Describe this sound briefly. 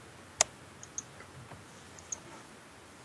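A few faint, sharp computer mouse clicks.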